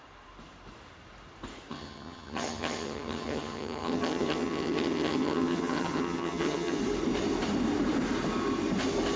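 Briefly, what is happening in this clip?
Class 158 two-car diesel multiple unit running past close by, a steady rumble of its diesel engines and wheels on the rails.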